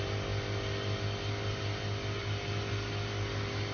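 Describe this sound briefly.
Battery-powered knapsack sprayer's electric pump running steadily while it sprays, an even hum with a constant hiss.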